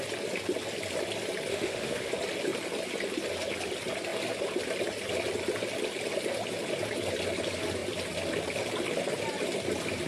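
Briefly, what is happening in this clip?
Water steadily splashing and trickling into a fish pond, churning the surface.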